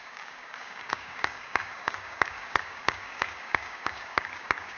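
A hall audience applauding at the end of a speech. About a second in, the applause falls into rhythmic clapping in unison, about three claps a second, over the general applause.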